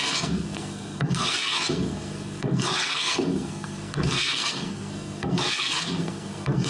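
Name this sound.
router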